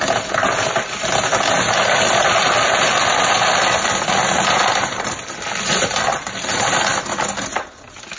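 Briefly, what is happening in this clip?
About 1,300 dirty 9mm brass casings pouring from a plastic bag into the drum of a Frankford Arsenal rotary tumbler.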